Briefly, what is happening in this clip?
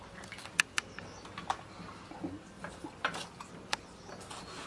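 Small eggplants being sliced on a boti's fixed curved blade, the pieces dropped into a plastic tub of water: irregular sharp clicks and taps of cutting and handling. Faint bird chirps a few times in the background.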